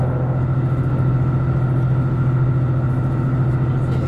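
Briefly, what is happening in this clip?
JR Central Series 85 diesel railcar running at speed, heard from the driver's cab at the front: a steady low engine drone with running noise over it, unchanging throughout.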